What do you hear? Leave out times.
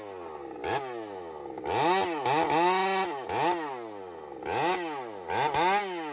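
Two-stroke gas chainsaw cutting logs into firewood, revving up and down in quick bursts over and over.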